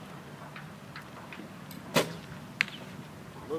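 Recurve bow shot: a single sharp twang of the string as the arrow is loosed about one and a half seconds in, followed about half a second later by a fainter, sharp click of the arrow striking the target.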